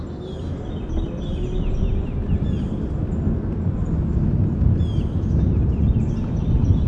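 Mobility scooter travelling along an asphalt street, its motor and tyres making a steady low rumble. Birds chirp in short, high, falling notes throughout.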